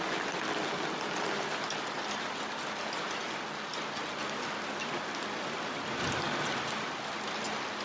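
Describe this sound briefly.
Heavy rain falling steadily.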